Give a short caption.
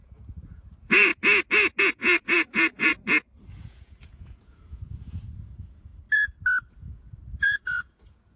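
Duck call blown close by: several series of loud quacks, including a long run of about fifteen, with single quacks between.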